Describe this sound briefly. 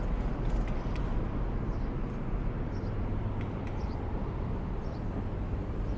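City street traffic: a steady hum of passing cars.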